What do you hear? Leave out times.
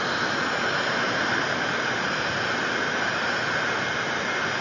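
Wagner heat gun running on high, its fan and element blowing a steady rushing hiss with a constant whine in it, as hot air is played across a hazy headlight lens to clear it.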